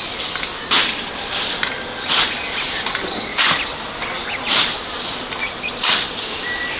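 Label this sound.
scythe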